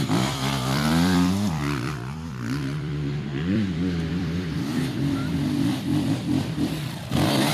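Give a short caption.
Enduro dirt bike engines revving.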